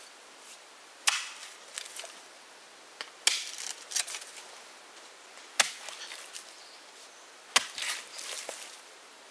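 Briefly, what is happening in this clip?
Wood being chopped by hand.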